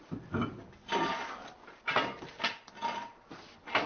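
A run of about eight metal clinks and clanks, some ringing briefly: lug nuts, tools and the steel wheel being handled as a car's rear wheel is taken off.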